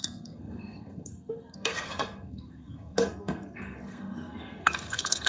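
Hot milk with chopped dates and nuts poured from a vessel into a ceramic mug, in a few short splashy pours, with light clinks of dishware against the mug.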